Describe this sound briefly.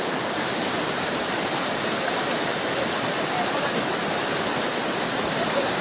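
Fast, shallow rocky river rushing over stones in a steady, loud rush of water.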